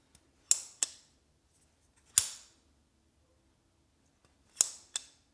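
Sencut Serene folding knife being flipped open and shut: sharp metallic snaps of the blade and lock, a pair about a second in, one loud snap in the middle, and another pair near the end.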